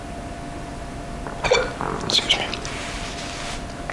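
A brief, sharp vocal sound from a man, like a hiccup, about one and a half seconds in, followed by a soft breathy hiss. A faint steady hum runs underneath.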